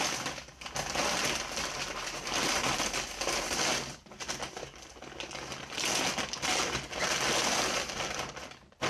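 Thin plastic packaging bag crinkling and rustling in irregular bursts as it is handled and pulled open.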